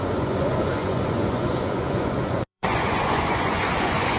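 Steady rushing of flowing floodwater. After a brief cut-out about two and a half seconds in, it gives way to the louder, steady rush of a large waterfall in flood.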